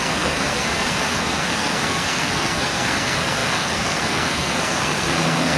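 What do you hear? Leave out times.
Steady rushing roar of Brooks Falls, a low waterfall with white-water rapids below it on the Brooks River.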